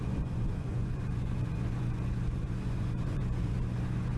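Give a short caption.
Wind and road noise inside a motorcycle helmet at a steady 70 mph on a noisy concrete road surface, picked up by a microphone in the helmet's cheek pad, with the motorcycle engine's steady low drone underneath.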